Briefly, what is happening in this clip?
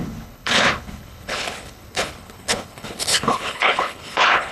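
Wooden building pieces being handled and knocked together.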